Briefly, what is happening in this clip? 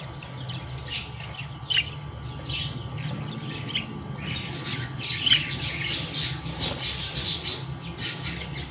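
Budgies chirping and chattering: many short, quick chirps and squawks overlapping, over a low steady hum.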